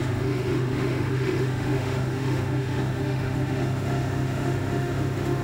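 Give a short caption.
Fisher & Paykel Washsmart top-loading washing machine agitating a load in water: a steady motor hum with a fast, even churning rhythm that does not change.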